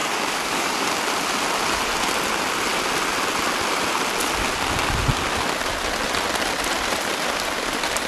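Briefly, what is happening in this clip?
Downpour of rain falling steadily on a nylon tarp overhead, with runoff pouring off the tarp's edge.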